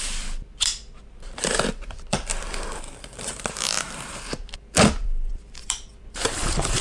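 A folding knife slicing through packing tape on a cardboard shipping box: scraping strokes of the blade along the tape, broken by a few sharp knocks and clicks, the loudest about five seconds in. Near the end the cardboard rustles for a longer spell as the box is handled.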